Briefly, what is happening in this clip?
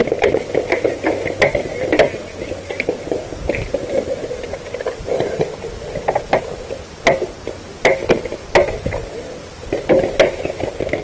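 Paintball markers firing in irregular quick strings of sharp pops, over a low rustling noise.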